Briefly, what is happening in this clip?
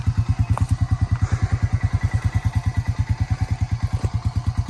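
Small farm vehicle's engine running.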